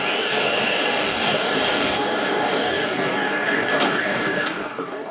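Axminster AW285PD bench pillar drill running steadily while a brad point bit bores into a small wooden disc. Near the end it is switched off with a click and the motor winds down.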